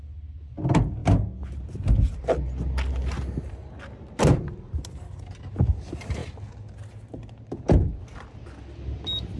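A series of sharp knocks and thuds, about eight spread out, with rustling in between: gear and bedding being handled and doors shutting inside a truck camper.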